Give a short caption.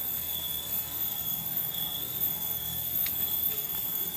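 Insects droning in a steady, shrill, high pitch, with a low rumble underneath and two faint ticks.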